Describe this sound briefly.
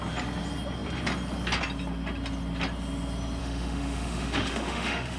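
Hydraulic excavator with its diesel engine running steadily, and frequent clanks, knocks and scrapes as the steel bucket digs through mud and stones.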